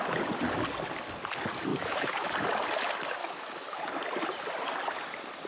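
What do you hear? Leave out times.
River water splashing and gurgling around a raft as it moves along the river, in many small irregular splashes. A steady thin high whine runs underneath.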